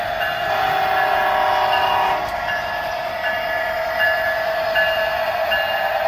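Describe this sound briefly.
Model diesel locomotive's onboard sound system: a steady engine hum.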